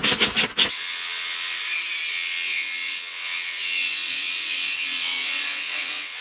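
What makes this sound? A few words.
angle grinder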